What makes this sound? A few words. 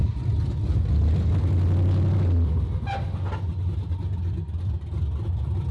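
truck engine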